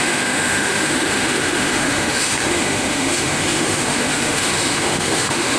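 Steady electric hum of the tank filtration pump motor, with a few faint clicks.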